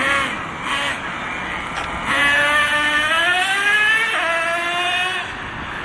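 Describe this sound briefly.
Traxxas T-Maxx's VX 18 nitro engine revving.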